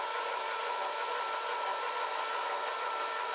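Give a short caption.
Plastic recycling screw extruder running steadily: a continuous machine whine from its drive over a wide hiss.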